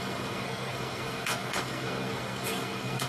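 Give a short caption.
Sharp clicks and taps of eating at a glass-topped table, with a boiled balut egg being handled and peeled.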